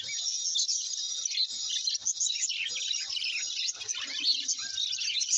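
A flock of budgerigars chattering and chirping, many high calls overlapping without a break.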